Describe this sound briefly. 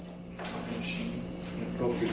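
Light clattering and handling of a hair-clipper kit on a table, plastic pieces being picked up and set down, over a low steady hum, with faint voices.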